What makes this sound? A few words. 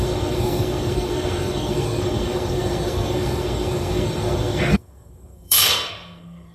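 barbell plates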